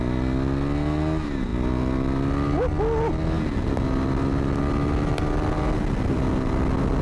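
KTM Duke 390's single-cylinder engine accelerating hard. It climbs in pitch through each gear and drops at each of three upshifts, about one and a half, three and a half and five and a half seconds in, then runs steady at high highway speed.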